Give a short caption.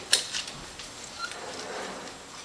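Scattered metallic clicks and clanks from a lathe's three-jaw chuck and chuck key being worked by hand.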